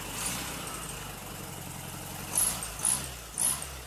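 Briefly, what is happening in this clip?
Vintage VW Beetle's air-cooled flat-four engine running through its stock pea-shooter tailpipes, blipped up from idle several times and dropping back between revs.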